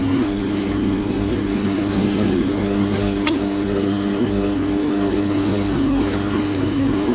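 Steady electrical hum: a buzzy set of fixed low tones over faint tape hiss, unchanging throughout, with a faint click about three seconds in.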